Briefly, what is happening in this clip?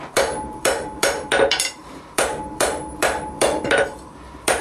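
Hand hammer striking a red-hot iron bar on an anvil to forge a bend.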